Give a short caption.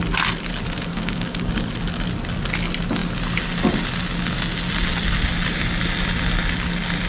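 Marinated chicken inasal skewers sizzling and crackling over a charcoal grill while being basted with marinade, with a faint steady low hum underneath.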